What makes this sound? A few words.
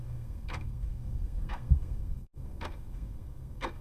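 clock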